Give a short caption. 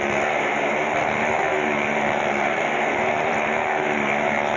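Motorcycle engine running hard and steady as the bike circles the vertical wooden wall of a well-of-death drum, its pitch wavering slightly as it laps.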